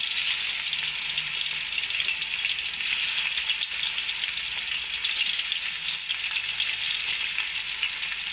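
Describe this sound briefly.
Marinated chicken pieces deep-frying in hot oil in a metal pot: a steady sizzling crackle that holds even throughout.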